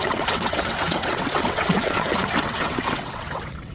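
Water pouring and splashing over a toy car being rinsed clean, a steady crackling trickle that tapers off near the end.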